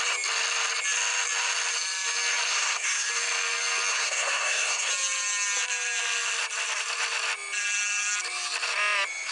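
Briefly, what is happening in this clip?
Carbide turning tool scraping across the face of a spinning disc of very hard Scottish elm on a wood lathe, a steady shrill hiss of cutting. A few faint whistling tones slide down in pitch now and then.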